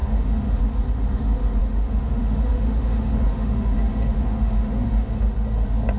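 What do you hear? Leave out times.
Motorboat engine running steadily at speed under the load of towing a water-skier, mixed with rushing water and wind.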